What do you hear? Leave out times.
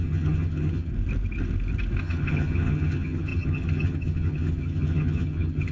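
Fiat Palio rally car heard from inside the cabin, its engine running hard at speed on a gravel stage, with steady road and gravel rumble and a few sharp knocks.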